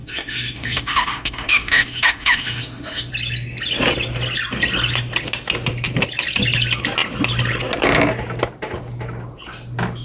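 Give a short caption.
Pet budgerigars (parakeets) chattering and warbling, in busy stretches of fast chirps and squawks.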